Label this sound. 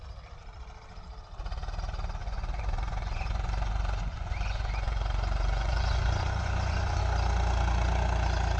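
tractor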